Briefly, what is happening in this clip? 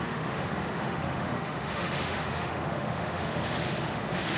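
Heavy diesel semi-truck engines running as tractor-trailer car haulers drive past, a steady low drone.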